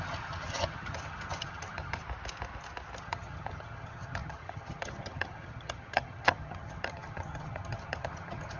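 Irregular small clicks and taps of hard plastic being handled as the top cover of a Minn Kota Endura C2 trolling motor head is screwed back down to its base. The sharpest click comes about six seconds in.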